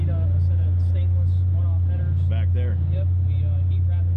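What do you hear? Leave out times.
A loud, steady low hum runs unbroken throughout, under voices talking in the background.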